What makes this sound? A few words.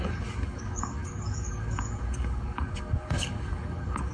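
tennis ball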